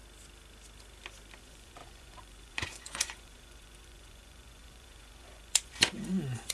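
Scattered light clicks and taps from handling a small N gauge model locomotive and its bogie, with a pair of louder clicks about three seconds in and a few more near the end, over a faint steady high tone.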